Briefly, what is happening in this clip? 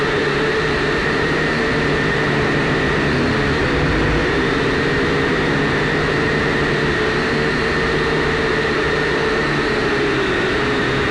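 Syma X5W toy quadcopter's motors and propellers whining steadily and loudly, heard from the drone's own onboard camera while it hovers and flies.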